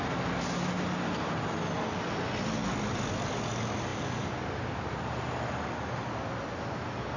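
Street traffic noise: motor vehicles running by in a steady wash of engine and tyre sound, with a short high hiss about a second in.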